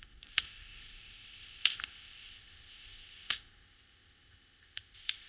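Sharp clicks from the igniter of a Weller Portasol P2C butane soldering iron, five in all, two of them close together about two seconds in.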